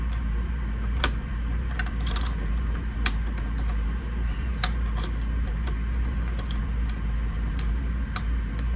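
Lock pick ticking against the pins inside a pin-tumbler challenge lock's keyway as the pin stacks are probed one by one and counted. About a dozen faint, irregular clicks, over a low steady hum.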